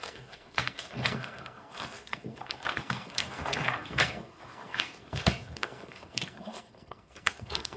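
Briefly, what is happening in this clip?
Paper crinkling and rustling in irregular crackles as a Boston terrier bites and tears at the pages of a paper catalogue.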